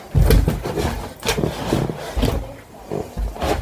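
Several soft, separate thumps and knocks of someone moving about and handling things, with low thuds about half a second in and again near the end, and lighter clicks in between.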